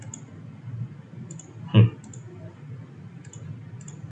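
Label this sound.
computer mouse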